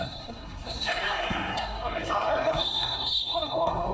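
Live basketball game in a gymnasium: a basketball bouncing on the hardwood floor amid players' shouts and calls, echoing in the hall. A short high squeak comes about three seconds in.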